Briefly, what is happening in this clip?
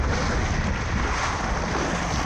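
Wind buffeting the microphone over the rush of water against a windsurf board.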